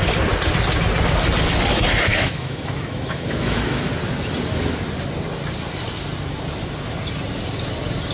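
A motor vehicle engine running, cutting off abruptly about two and a half seconds in, leaving a low steady hum and a thin, steady high-pitched whine.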